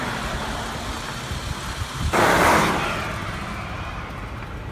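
Car and road noise: a steady low rumble, with a short loud whoosh about two and a half seconds in. After that the sound turns duller, the rumble of a moving car heard from inside its cabin.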